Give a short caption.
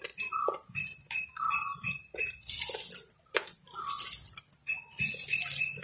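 Rice and dal being eaten by hand.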